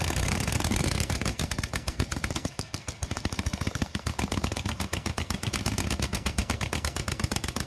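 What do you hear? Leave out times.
A line of water-cooled .303 Vickers machine guns firing together in one continuous, overlapping stream of automatic fire.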